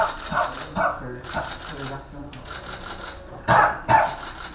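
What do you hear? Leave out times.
Indistinct voices.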